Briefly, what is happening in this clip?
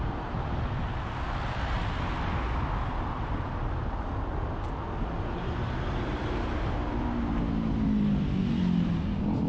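Steady rush of wind buffeting the microphone of a moving bicycle.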